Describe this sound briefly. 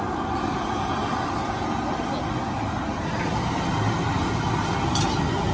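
Steady low rumble of a busy roadside food stall, with voices in the background.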